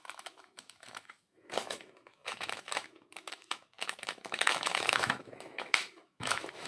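Clear plastic packaging crinkling and rustling as it is handled, in scattered bursts that grow busier and louder in the second half.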